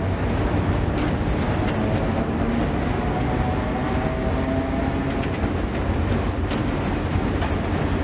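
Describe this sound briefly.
Vintage electric tramcar running on street track, heard from inside its wooden cab: a steady rumble with a whine that rises and falls in pitch, and scattered clicks and knocks from the running gear.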